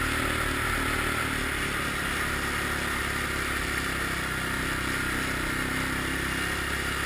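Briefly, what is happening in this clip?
ATV engine running steadily as the quad rides along a snowy trail.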